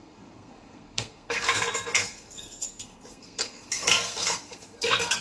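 Stainless steel pots and bowls clanking against each other and the wire rack of a loaded dishwasher as they are lifted and moved. There is a single knock about a second in, then three bursts of clatter.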